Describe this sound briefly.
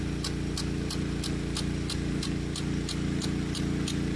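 Weathertec 10-67 impact sprinkler running.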